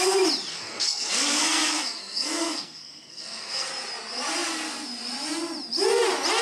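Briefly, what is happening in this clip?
Electric motors and propellers of a 450-size quadcopter on a 4S LiPo whining in repeated throttle bursts, the pitch rising and falling as it is punched up and chopped through flips.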